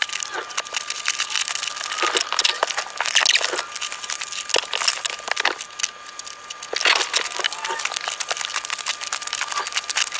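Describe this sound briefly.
Scissors snipping through a sheet of paper in short, irregular cuts, with the paper rustling and crinkling as it is turned and handled.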